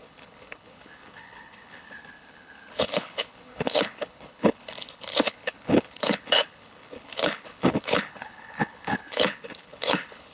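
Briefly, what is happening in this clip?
Cleaver chopping green beans on a plastic cutting board.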